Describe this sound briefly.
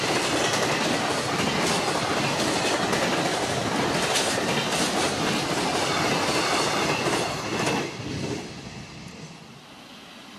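Freight trains passing on rail.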